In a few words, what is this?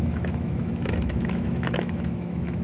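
traffic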